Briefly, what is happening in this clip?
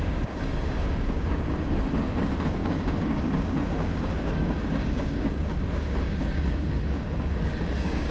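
Mixed freight train's cars rolling past at close range: a loud, steady rumble of steel wheels on the rails.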